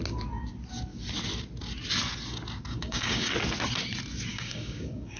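Paper pages of a printed book being handled and turned: a run of soft rustles and crinkles, loudest about one and a half to three and a half seconds in.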